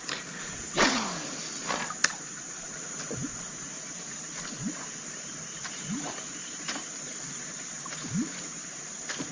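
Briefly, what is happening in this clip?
Steady high-pitched insect buzz from the surrounding forest, with many scattered short clicks and brief rising chirps over it.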